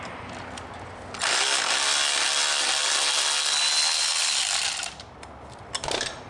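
Handheld power tool running steadily for about three and a half seconds, starting about one and a half seconds in and then stopping, as it spins out a motorcycle bolt with a T30 Torx bit. A few sharp clicks follow near the end.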